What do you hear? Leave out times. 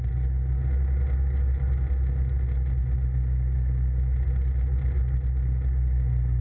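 CF Moto ZFORCE 800EX side-by-side's V-twin engine running steadily under way, heard from inside the cab with a heavy low rumble.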